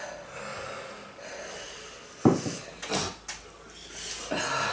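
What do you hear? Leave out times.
People breathing hard and wheezing, drawing long hissing breaths in and out through mouths burning from hot chili peppers.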